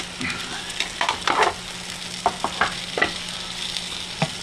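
Scattered clicks and scrapes of utensils: a metal fork scraping gravy out of a plastic container, then a wooden spatula stirring in a cast iron skillet. Under them, a faint sizzle of the gravy, onions, carrots and roast beef heating in the pan.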